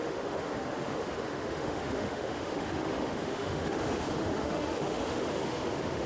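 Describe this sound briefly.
Heavy sea surf breaking and washing over rocks in a steady rush of white water, swelling in surges.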